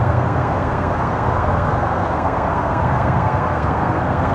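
Steady low engine hum under a constant rushing noise, running evenly without any change.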